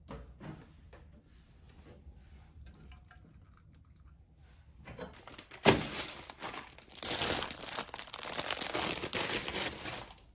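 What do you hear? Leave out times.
Hands packing napa cabbage and pork belly into a hot pot pan: soft crinkling and rustling of the leaves with light knocks against the pan.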